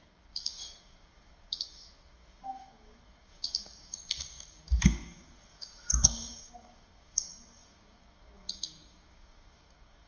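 Computer mouse buttons clicking, each press and release heard as a quick pair of ticks, about eight times spread through. Two heavier clicks with a low knock come about four and a half and five and a half seconds in.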